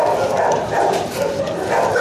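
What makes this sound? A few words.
dog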